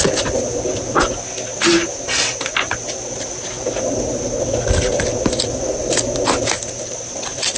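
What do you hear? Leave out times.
Glossy slime being worked by hand, giving many faint, irregular clicks and pops.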